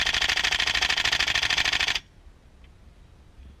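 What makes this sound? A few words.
airsoft gun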